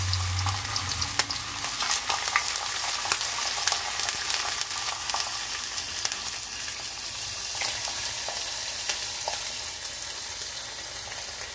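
Bacon strips sizzling and crackling in a hot nonstick frying pan: a steady hiss dotted with many sharp pops. It cuts off abruptly near the end.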